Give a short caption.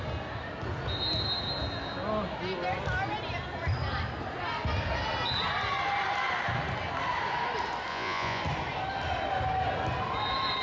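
Gym noise: indistinct voices of players and spectators, with repeated thuds of balls bouncing on the court floor.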